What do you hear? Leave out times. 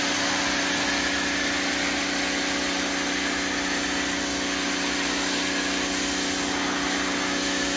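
Giraffe Tools electric pressure washer running steadily, its motor and pump humming, with the hiss of an MJJC Foam Cannon Pro spraying foam.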